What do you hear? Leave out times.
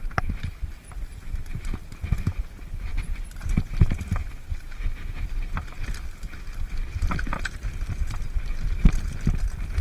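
Mountain bike descending a rough, rocky dirt trail, heard through a camera on the rider: a constant low rumble of wind and tyres, broken by frequent rattles and knocks as the bike hits stones.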